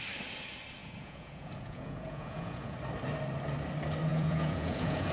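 Manx Electric Railway tramcar moving off and drawing nearer, its electric traction motors humming low and rising slightly in pitch as it gathers speed, growing louder towards the end. A hiss at the start dies away within the first second.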